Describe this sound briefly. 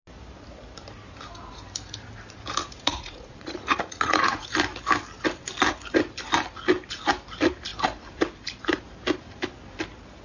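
Hard clear ice being bitten and chewed: a fast, uneven string of sharp crunches and cracks.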